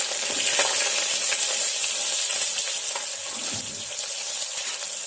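Hot oil sizzling steadily in an aluminium pressure cooker as sliced onions and curry leaves are tipped in from a steel plate and stirred, with a few light metal clinks.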